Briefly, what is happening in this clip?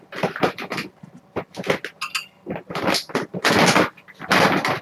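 A kitten nosing and pawing right at the microphone: irregular rustles, scuffs and knocks.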